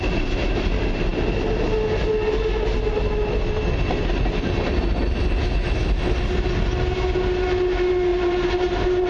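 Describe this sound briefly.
Empty steel coal hopper cars rolling past close by on a curve.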